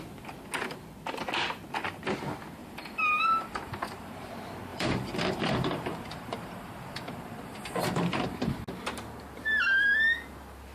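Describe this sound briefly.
A house cat meowing a few short times, among scattered knocks, thumps and rustling from moving about and handling the phone.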